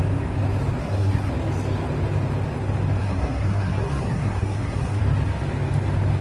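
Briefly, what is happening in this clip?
Tap water running steadily into an animal lung through its windpipe in a stainless steel sink, a continuous low rushing hum.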